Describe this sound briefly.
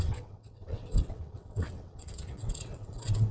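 Car rolling slowly along, a low, steady rumble with frequent light rattles and knocks.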